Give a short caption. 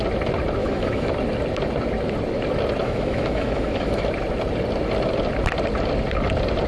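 Heavy downpour: a steady rush of rain.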